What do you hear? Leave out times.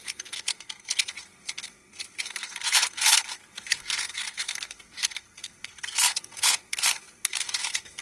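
Black plastic Crazy Octahedron Plus twisty puzzle clicking and clattering as its pieces are handled and turned.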